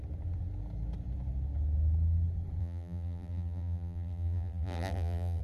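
Car engine running, heard from inside the cabin of a Honda: a steady low rumble that swells about one and a half seconds in. A brief rustling noise near the end.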